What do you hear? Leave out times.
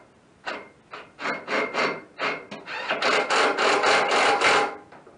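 Metal parts scraping and knocking against the band sawmill head as a part is fitted by hand.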